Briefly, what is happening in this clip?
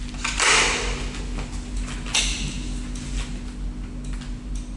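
Break-barrel nitro-piston air rifle (Precihole NX200 Athena) being closed.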